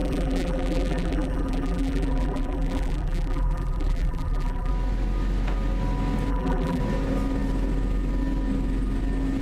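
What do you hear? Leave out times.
Bombardier Flexity tram running, heard from inside the passenger cabin: a steady rumble of wheels and drive with several steady hum tones over it.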